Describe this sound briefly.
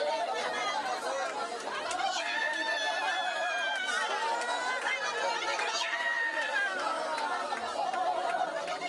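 Many people praying aloud at once, their voices overlapping in a continuous loud babble, with some rising and falling calls above it.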